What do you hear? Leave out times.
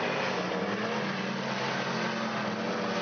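Modified dirt-track race cars racing on a dirt oval, their engines running hard with the pitch rising and falling as they come off and into the turns.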